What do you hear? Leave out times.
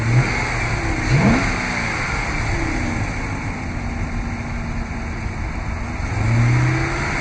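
Dodge Charger Daytona's 5.7-litre HEMI V8 being free-revved at standstill: repeated blips of the throttle, each rising in pitch and falling back to idle.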